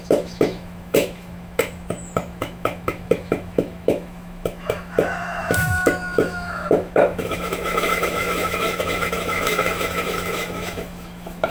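Wooden pestle pounding in a wooden mortar, crushing the ingredients with dull knocks about three times a second. About seven seconds in, the knocking gives way to a steady rasping scrape as the pestle grinds around the bowl.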